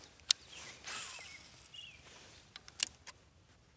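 Two sharp clicks about two and a half seconds apart, with a few lighter ticks after the second, from a Shimano Calcutta 50B baitcasting reel being worked during a cast and retrieve.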